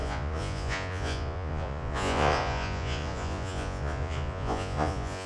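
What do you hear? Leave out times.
Metal sheet pan being scrubbed and knocked about in a stainless-steel sink of soapy water: irregular scraping, clatter and clanks over a steady low hum.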